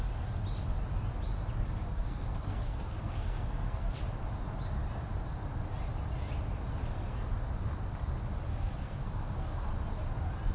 대한민국 서울특별시 서초구 방배동 산17-5 - Bangbae-dong, Seoripul Park
Bangbae-dong, Seoripul Park
방배동 서리풀공원